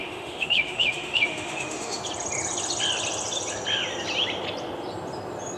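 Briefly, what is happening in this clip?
Many small birds chirping and trilling in woodland.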